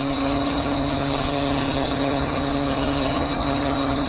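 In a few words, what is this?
electric motor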